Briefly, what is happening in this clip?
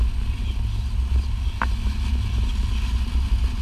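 Steady low road and engine rumble inside a moving car's cabin.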